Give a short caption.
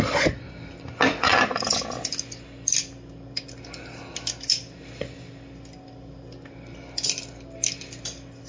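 Metal garlic press being handled over a plastic bowl as minced garlic is scraped out and the press is taken apart: irregular metallic clicks and clinks, with a few louder knocks.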